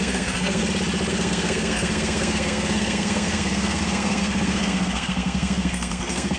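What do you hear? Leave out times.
Racing lawnmower's engine idling close by with a steady, pulsing beat.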